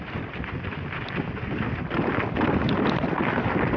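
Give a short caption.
Dog sled moving over snow: a steady scraping rush from the runners and wind on the microphone.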